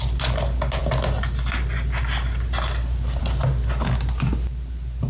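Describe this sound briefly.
Pages of a ring-binder diary being handled and turned by hand.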